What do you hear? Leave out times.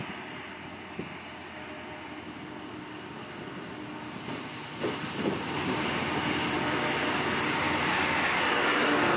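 A locomotive-hauled passenger train, ScotRail coaches pushed by a Class 68 diesel locomotive, approaches and runs in alongside the platform.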